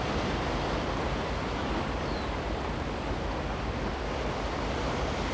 天福村, Hsiao Liouciou Island - On the coast
On the coast, Sound of the waves
Zoom H2n MS +XY
Pingtung County, Taiwan